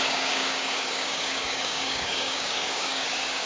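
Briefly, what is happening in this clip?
Handheld hair dryer blowing steadily with a motor hum, drying the paint over a crackle medium on a chair back so the top coat crackles.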